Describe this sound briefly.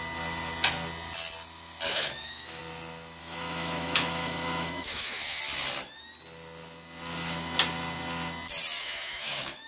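Chainsaw-chain sharpener grinder running in a homemade automatic bandsaw blade sharpener.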